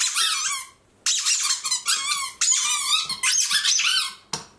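Squeaky dog toy ball squeezed over and over by hand: high-pitched squeaks with wavering pitch, pausing briefly about a second in and stopping about four and a half seconds in.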